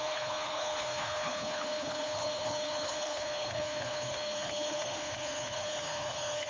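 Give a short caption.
A Spanish-language TV football commentator's goal call. A falling shout comes first.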